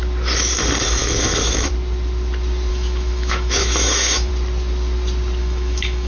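A person slurping rice noodles off chopsticks: a long slurp about half a second in and a shorter one around four seconds, with a few small clicks.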